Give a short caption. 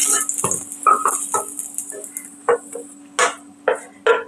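Vegetable pieces sizzling in hot mustard oil in a kadai as they are lifted out with a wooden spatula.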